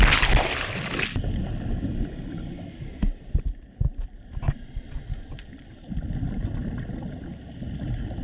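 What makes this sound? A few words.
scuba bubbles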